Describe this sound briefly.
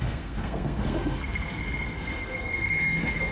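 City street traffic: a steady rumble of vehicles on the road beside a pavement.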